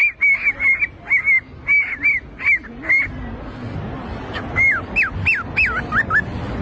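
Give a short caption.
Lutino cockatiel calling. It starts with a quick run of about a dozen short, clipped whistled chirps. After a short pause come a few longer notes that rise and fall.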